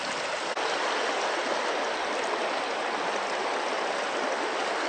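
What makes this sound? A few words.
river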